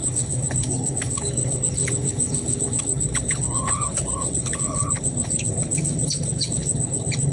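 Outdoor ambience: a steady low hum, a steady high-pitched pulsing tone throughout, and a few faint short rising chirp-like calls with scattered small clicks.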